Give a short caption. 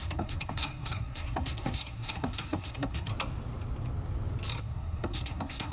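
Ratchet socket wrench clicking in quick runs of strokes as nuts are tightened down by hand.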